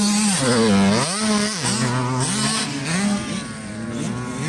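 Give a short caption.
Motocross dirt bikes running hard on the track. The engine pitch climbs and drops again and again as the riders open and chop the throttle and shift, with more than one bike heard at once at times.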